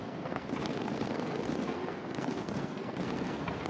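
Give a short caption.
Aerial fireworks display: shells bursting overhead in rapid succession with a dense, unbroken crackle of popping stars.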